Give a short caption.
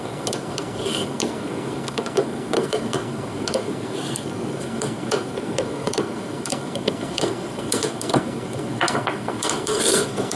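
A loom hook clicking and scraping against the plastic pegs of a rubber-band loom as loom bands are lifted and pulled over. The clicks are small and irregular, with a few brief rubbing sounds.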